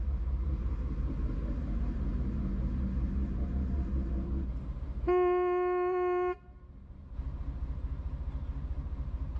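A boat engine runs with a steady low throb, and about five seconds in a horn gives one loud, steady blast of a little over a second. After the blast the engine sound briefly drops out, then carries on.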